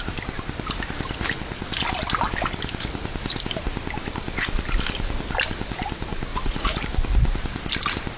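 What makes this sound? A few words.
stream water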